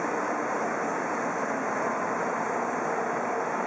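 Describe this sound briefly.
N700 series Shinkansen train running along the platform as it arrives and slows: a steady, loud rush of wheels and running gear.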